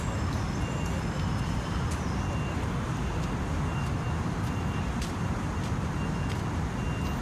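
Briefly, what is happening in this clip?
Steady low rumble of city traffic.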